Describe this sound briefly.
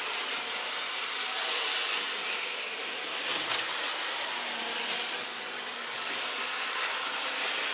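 N gauge model train locomotive running on its track loop.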